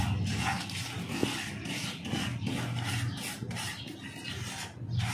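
A wooden spatula stirring and scraping sesame seeds around a dry non-stick frying pan as they roast, in repeated rasping strokes a few a second.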